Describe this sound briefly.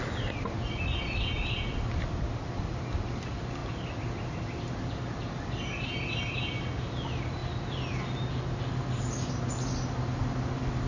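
Wild songbirds singing outdoors.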